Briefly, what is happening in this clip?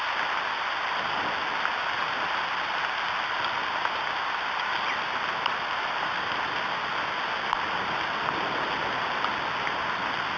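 Steady rain falling on the nest and the surrounding leaves, with a few sharp single taps of drips landing close to the microphone.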